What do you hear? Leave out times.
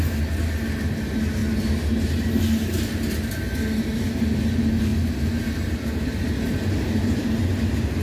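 Freight cars of a CSX mixed manifest train rolling steadily past at very slow speed, a continuous low noise of steel wheels on rail with a constant hum.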